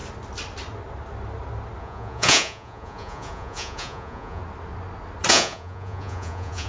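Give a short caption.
Snow Wolf Kar 98k bolt-action spring airsoft rifle firing 0.28 g BBs.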